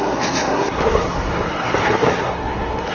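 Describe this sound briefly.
A small creek running over stones.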